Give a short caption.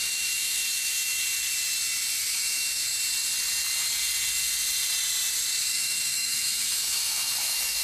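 Electric radio-controlled model helicopter, a Falcon 3D with an Acer labs motor and ESC, hovering low: a steady high motor whine over the whir of the rotor blades.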